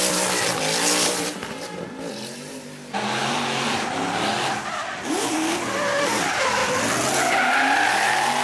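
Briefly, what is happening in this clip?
Drift cars sliding at full throttle, their engines revving up and down in pitch over the hiss and squeal of spinning tyres. The sound changes abruptly several times as one car's run gives way to another's.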